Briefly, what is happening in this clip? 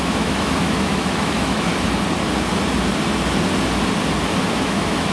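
Yufuin no Mori limited-express diesel train running at a steady rumble at the platform.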